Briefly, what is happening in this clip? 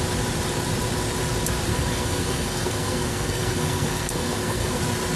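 Car engine idling, heard close up at its front belt drive and pulleys.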